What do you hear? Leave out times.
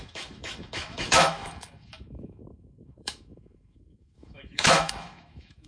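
An Anderson Manufacturing AM15 Utility Pro AR-15 rifle in 5.56 firing single, spaced shots.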